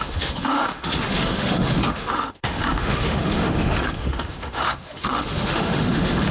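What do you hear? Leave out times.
A team of two Percheron draft horses pulling a rubber-tyred steel forecart over a packed snow trail: the cart and harness rattle and clank steadily under the hoofbeats.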